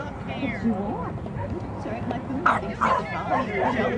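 A dog whining and yipping, then two sharp barks close together near the end, over background chatter.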